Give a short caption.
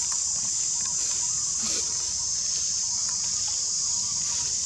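A steady, high-pitched insect chorus drones on without a break, with a few faint ticks.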